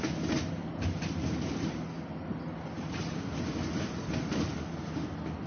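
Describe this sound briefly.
A city bus heard from inside while it drives: a steady run of engine and road noise with scattered rattles and knocks from the cabin.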